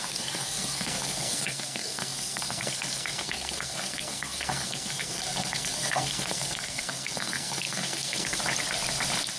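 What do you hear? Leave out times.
Banana malpua batter pancakes deep-frying in hot oil in a kadhai: a steady sizzle, thick with small crackling pops.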